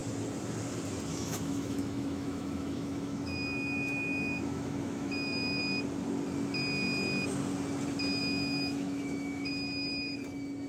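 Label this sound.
train door beeper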